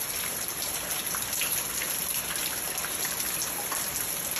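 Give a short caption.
Steady rain falling into a garden pond and onto plants and stones, with many individual drops pattering on the water surface.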